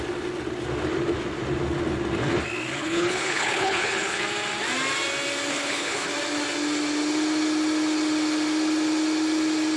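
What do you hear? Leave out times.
Vitamix 5200 blender switched on with a click and running at low speed on a jar of liquid soup ingredients.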